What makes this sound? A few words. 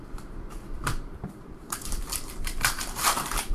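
card pack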